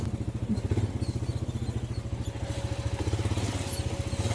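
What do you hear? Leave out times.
Four-wheeler (ATV) engine running as it rides a bumpy trail.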